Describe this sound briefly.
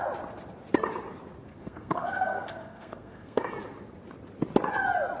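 Tennis rally on a clay court.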